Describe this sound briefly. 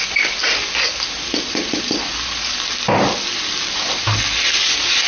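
Wooden spoon stirring and scraping spinach and onions around a frying pan in quick short strokes.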